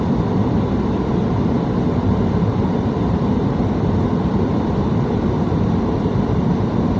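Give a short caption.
Steady cabin noise inside a Boeing 737 MAX on approach: its CFM LEAP-1B engines and the airflow past the fuselage make an even, low rumble that does not change.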